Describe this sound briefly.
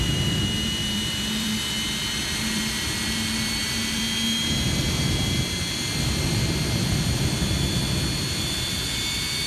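Jet engine running at steady high power: a loud low exhaust rumble under a high turbine whine that climbs slowly in pitch, the rumble easing briefly a few times.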